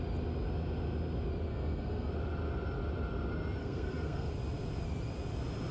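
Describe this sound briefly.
Cessna 185 floatplane's IO-550 engine and propeller running steadily at landing power, heard from inside the cockpit.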